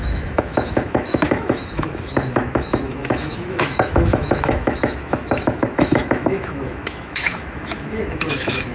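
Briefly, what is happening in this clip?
A long thin wooden rolling pin clacking against a wooden board as dough is rolled out.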